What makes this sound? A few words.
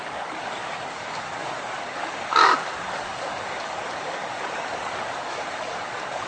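nature ambience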